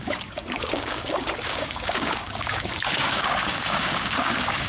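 Great Dane lapping water from a pool with irregular small splashes, then lifting its head about three seconds in, with water streaming and dripping loudly from its jowls back into the pool.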